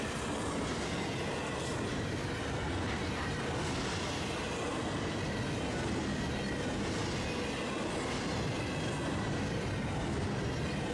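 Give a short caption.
BNSF double-stack intermodal freight train passing at close range: a steady, loud rumble and rattle of steel wheels on the rails.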